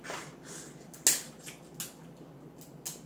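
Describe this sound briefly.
Boiled crab leg shells cracking and snapping as they are broken apart by hand: a string of sharp cracks at irregular intervals, with smaller crackles between them.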